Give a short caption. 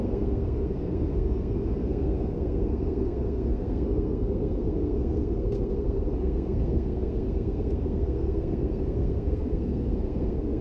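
Steady cabin noise inside a Bombardier CRJ-700 regional jet climbing after takeoff: a constant low drone of its rear-mounted GE CF34 turbofans and rushing airflow, heard from the front row of the cabin.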